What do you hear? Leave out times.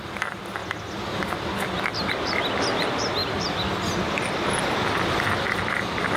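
Woodland ambience: small birds chirping over and over above a steady rush of noise that slowly grows louder.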